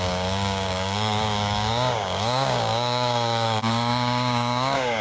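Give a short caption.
Two-stroke chainsaw running at high revs.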